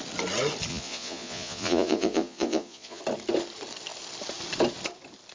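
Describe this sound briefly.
Ratatouille of tomatoes, bell peppers and aubergine sizzling in a frying pan. A spoon stirs it and scrapes and clicks against the pan many times.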